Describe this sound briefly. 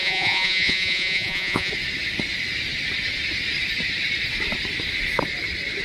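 Steady, high-pitched chorus of insects buzzing, with occasional sharp clicks and brief rustles close by.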